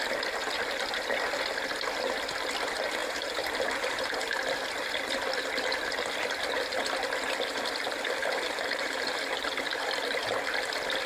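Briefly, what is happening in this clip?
Water running steadily in an aquaponics fish tank: the system's circulating water flowing into the tank as an even, unbroken rush.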